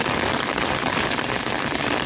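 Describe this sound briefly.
Steady rain falling on rice paddies and flooded ground, an even hiss throughout.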